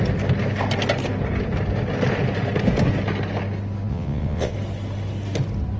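Soda fountain pouring carbonated soft drinks into a paper cup: a steady noisy pour, busiest in the first half, over a low steady hum. There is a patter of clicks at the start and two sharp clicks in the second half.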